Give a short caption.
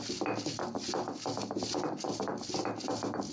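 Heavy stone roller pounding dried red chillies on a flat stone grinding slab (ammi).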